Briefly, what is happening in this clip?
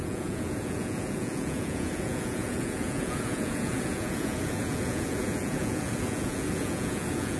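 Waterfall whitewater rushing over boulders: a loud, steady noise of falling water that never lets up.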